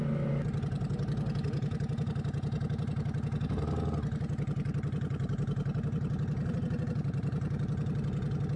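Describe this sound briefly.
Honda Shadow VLX 600's V-twin engine, freshly rejetted with a jet kit, pulling under way.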